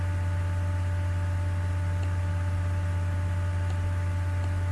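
Steady low electrical hum with hiss on the recording, with a few fainter steady tones above it.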